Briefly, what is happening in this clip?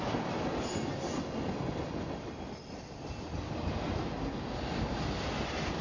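Freight cars rolling past on curved track: a steady rumble of steel wheels on rail, with a few thin, high wheel squeals from the curve now and then. The loudness dips briefly late on before the rumble picks up again.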